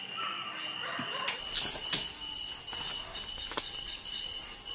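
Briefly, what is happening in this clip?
Crickets chirring steadily in the dark, a high continuous trill, with scattered sharp clicks and rustles as the banyan tree's hanging aerial roots are pulled and shaken.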